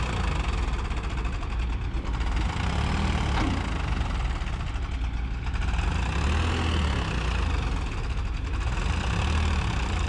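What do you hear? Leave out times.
Farmtrac 45 tractor's diesel engine labouring under heavy load, its revs rising and falling again and again as it tries to haul a loaded water-tank trailer through loose sand and fresh soil where the tyres cannot get a grip.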